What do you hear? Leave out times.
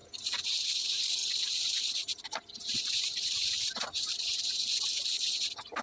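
Rubber-gloved hands rubbing dye through wet hair: a steady high rustling hiss in stretches broken by short pauses, with a few sharp clicks.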